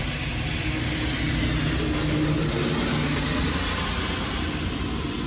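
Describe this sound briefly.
A motor vehicle passing on a rain-wet street.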